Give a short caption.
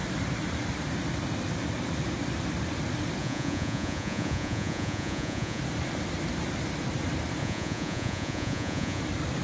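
Brown floodwater rushing over a low concrete weir and through boulders in the river below it: a steady, even rush of water.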